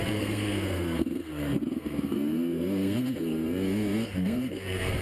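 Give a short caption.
Yamaha Blaster's two-stroke single-cylinder engine revving up and falling back over and over as the quad is ridden hard on a dirt track, the rider working the throttle and gears.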